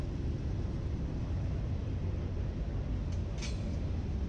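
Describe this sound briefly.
Autorack freight cars rolling past on steel wheels: a steady low rumble of wheels on rail.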